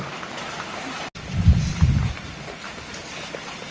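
Steady rain falling and pattering on wet ground and roofs. There is a brief sudden break a little over a second in, followed by a short low rumble.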